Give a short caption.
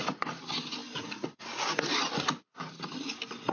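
Metal bench plane cutting along an old, grimy wooden workbench top, taking off the dirty surface layer.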